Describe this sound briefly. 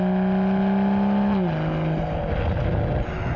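2021 Toyota GR Supra 3.0's turbocharged B58 inline-six, breathing through an MXP catted downpipe and the stock catback exhaust.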